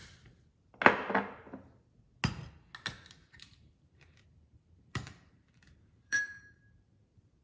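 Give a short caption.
Scattered light clicks and knocks.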